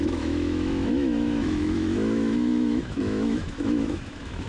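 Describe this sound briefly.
Dirt bike engine revving up and down constantly as the throttle is worked on a rocky singletrack, with clatter from the bike over the rocks.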